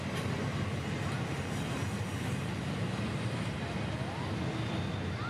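Double-stack intermodal freight train rolling past, its well cars' wheels on the rails making a steady, unbroken rumble.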